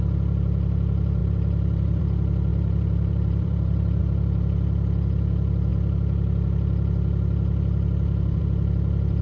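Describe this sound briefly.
HAIHONG CTX8010 mini excavator's engine idling steadily.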